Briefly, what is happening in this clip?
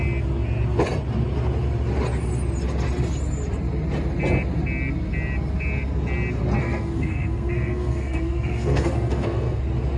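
JCB telehandler's diesel engine running steadily as it loads sand.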